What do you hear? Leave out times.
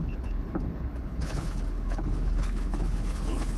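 A car heard from inside its cabin: a steady low engine hum while it waits in traffic.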